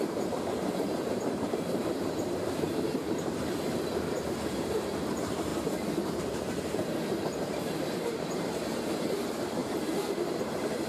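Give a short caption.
Diesel freight locomotive's air horn sounding a chord in several blasts as the train approaches.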